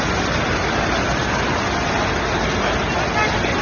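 Steady outdoor noise of a large crowd walking in a street: an even rumble of traffic and movement with indistinct voices and no clear words.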